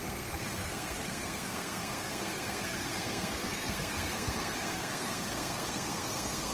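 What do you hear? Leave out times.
Waterfall rushing: a steady, even roar of falling and churning river water with no breaks.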